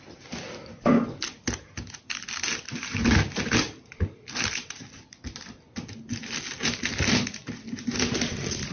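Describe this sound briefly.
Clear plastic wrap around a cardboard box being cut and pulled off, crinkling and tearing in irregular bursts.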